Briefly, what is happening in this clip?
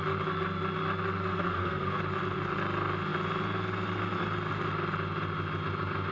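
DJI Phantom 1 quadcopter's motors and propellers running, a steady multi-tone drone heard close up from the camera it carries, with wind rumbling on the microphone.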